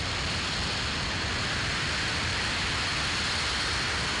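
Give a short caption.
Aerojet Rocketdyne RS-25 liquid-hydrogen/liquid-oxygen rocket engine firing steadily in a static hot-fire test: a continuous, even rush of noise with no breaks.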